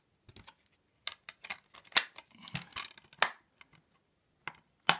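Clear plastic Blu-ray cases being handled: a scattering of sharp plastic clicks and clacks, the loudest about two and three and a half seconds in and again near the end.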